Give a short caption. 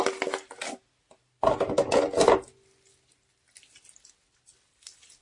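Hands handling slime and plastic storage boxes.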